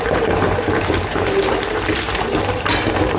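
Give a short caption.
Masala-coated fish pieces deep-frying in hot oil: a steady sizzle full of crackles and sharp pops.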